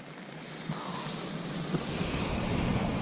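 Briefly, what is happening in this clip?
Surf washing onto the beach in a steady hiss, with wind buffeting the microphone.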